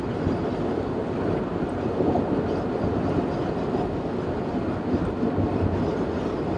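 Steady, low road noise inside the cabin of a moving car.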